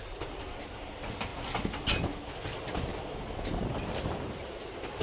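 Vintage wooden railway carriage running along the track: a steady rumble with the wheels clacking over the rail joints, and a louder clack about two seconds in.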